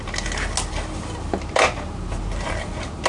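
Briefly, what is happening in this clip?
Fast Fuse adhesive applicator being run over cardstock, giving a few sharp clicks with faint rustling of card between them.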